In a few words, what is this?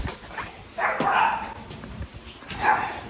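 dog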